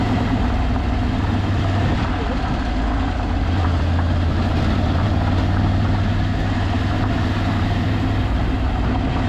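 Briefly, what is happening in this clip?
Vehicle engine running steadily as it drives an off-road dirt track, a constant low drone mixed with even tyre and road noise.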